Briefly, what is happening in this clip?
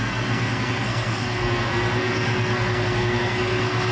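Truck-mounted crane's engine running steadily.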